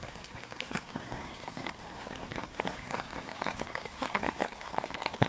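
Meltwater dripping from snow-laden trees: an irregular patter of drops, growing denser in the second half.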